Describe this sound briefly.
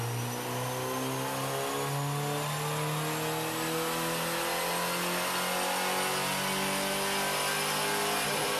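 1990 Ford Ranger's 2.3-litre four-cylinder engine in a wide-open-throttle chassis-dyno pull.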